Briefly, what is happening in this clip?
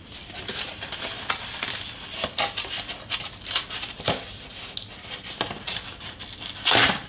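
Craft knife cutting through foam board.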